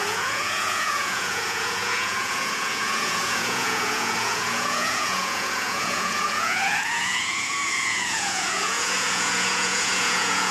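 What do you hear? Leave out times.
A heavy truck's tires spinning on ice over a steady engine drone, as the truck fails to climb an icy hill. The whine rises and falls several times as the throttle is worked.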